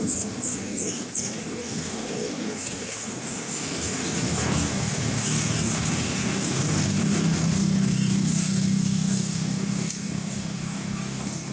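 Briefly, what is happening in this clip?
Road traffic passing a moving bicycle.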